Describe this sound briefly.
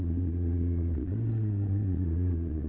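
Kawasaki Z1000 inline-four running through an open exhaust: stock headers, a custom midpipe and a single carbon-fiber SC Project canister, with no catalytic converter or resonator. The engine note rises and falls as the bike is ridden.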